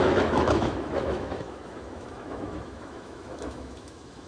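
Thunder rumbling over steady rain, loudest in the first second or so and then dying away.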